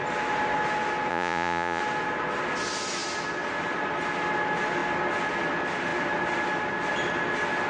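Wood pellet production line machinery running steadily: a loud constant drone with several steady whining tones. A brief hiss about three seconds in.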